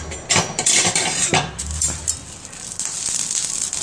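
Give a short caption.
A slotted metal spoon clinks against a stainless steel pan and stirs rice through boiling, foaming liquid.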